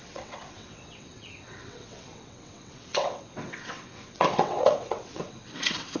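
Plastic spice containers and a bowl handled on a kitchen counter while spices are added to a pot: a few short knocks and clatters in the second half, the loudest near the end.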